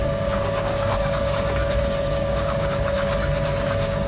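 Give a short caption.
Toothbrush scrubbing teeth, scratchy brushing strokes coming in spells, over a steady hum.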